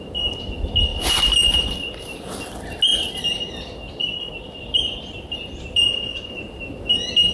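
Bell miners (bellbirds) calling: a chorus of short, clear, ringing notes at one pitch, repeated over and over, with other small birds chirping higher above them. A brief rush of noise about a second in.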